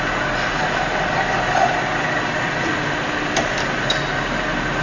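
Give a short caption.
Deckel FP 5NC CNC milling and drilling machine powered up and running, a steady mechanical hum with faint whining tones.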